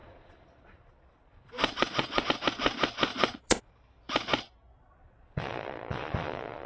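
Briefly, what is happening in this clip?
Airsoft electric rifle firing.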